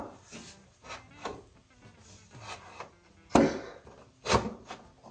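Wooden boards being slid and pressed into place in a wooden frame: several sharp wood-on-wood knocks, the loudest about three and a half seconds in, with light rubbing and scraping between them.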